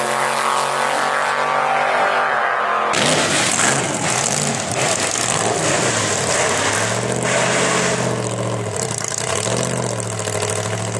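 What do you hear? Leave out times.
Supercharged small-block Chevy V8 with an 8-71 blower, in a Ford Ranger drag truck, idling.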